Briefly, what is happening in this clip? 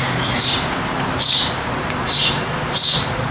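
A bird chirping over and over.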